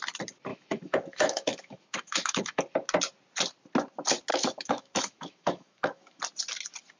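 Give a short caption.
Parchment paper crackling and rustling as hands press a crumb base down into a lined baking pan: irregular crackles coming in quick clusters.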